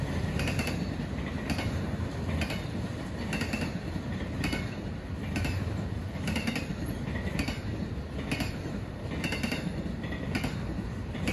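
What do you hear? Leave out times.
Double-stack intermodal freight cars rolling past.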